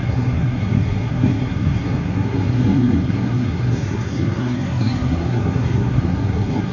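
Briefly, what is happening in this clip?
Z2N double-deck electric commuter train running along a station platform.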